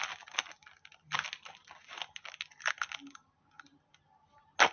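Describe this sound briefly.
Foil spice sachet being torn open and crinkled.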